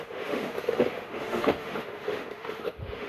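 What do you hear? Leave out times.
Washing machine running its wash cycle: a fast, continuous rattling clatter.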